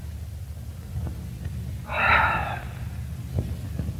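Steady low hum of an old film soundtrack, broken about two seconds in by a short breathy rush of noise, with a couple of faint clicks.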